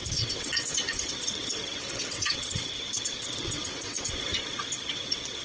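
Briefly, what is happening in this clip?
Eggs frying in a small pot on a portable gas-canister camp stove: a patter of sizzling crackle, with a few sharp clicks as shells are cracked over the pot. A steady high insect trill comes and goes.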